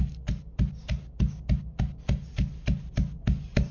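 Pestle pounding in a clay mortar, steady rhythmic thuds at about three strokes a second, working garlic, shallots, chili and shrimp paste into a chili paste.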